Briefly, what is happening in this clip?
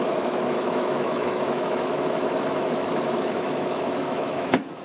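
Tefal Alternatic Program compact washing machine running a wash, its motor humming steadily as it churns the water and clothes.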